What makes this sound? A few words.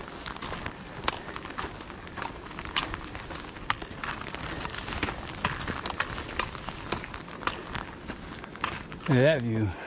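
footsteps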